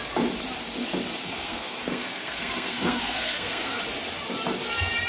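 Mutton pieces frying in oil and spices in an aluminium pot, sizzling steadily while a wooden spoon stirs them, with several scraping knocks of the spoon against the pot about once a second. This is the bhuna stage, the meat being browned in the masala.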